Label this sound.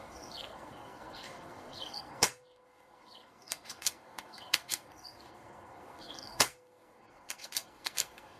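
air rifle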